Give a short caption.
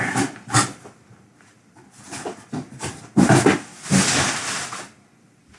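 Scattered knocks and rustles of boxes and packaging being handled on a tabletop.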